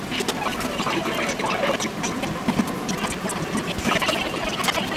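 Kitchen handling noise from food being packed into plastic bento boxes: a steady run of small clicks, taps and rustles, with one sharper knock near the end.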